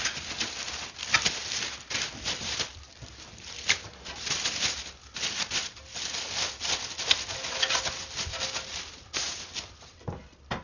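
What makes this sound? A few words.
plastic wrap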